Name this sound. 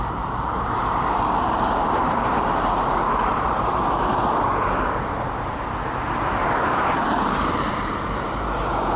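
car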